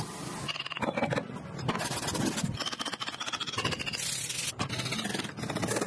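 Wood being sanded and scraped by hand: abrasive and hand tools rasping over wood in repeated strokes.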